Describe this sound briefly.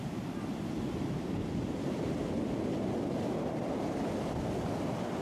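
Rough surf breaking and washing up a stony cobble beach, a continuous wash that swells and eases as each set of waves comes in. Wind buffets the microphone underneath.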